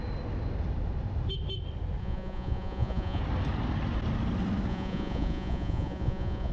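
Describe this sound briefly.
Steady low rumble of road and wind noise from a moving vehicle.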